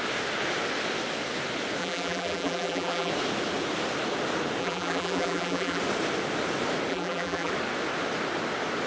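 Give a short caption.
Ocean surf washing onto a beach, a steady rush of waves.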